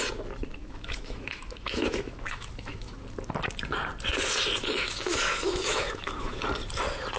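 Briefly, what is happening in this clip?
Close-miked eating of a red-braised pork trotter: biting into the skin and chewing, with many short, irregular smacking clicks.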